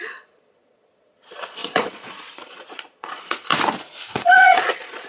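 A mailing package torn open by hand: crinkling and tearing of the wrapping in a run of short rips. Near the end comes a brief high squeal, the loudest sound here.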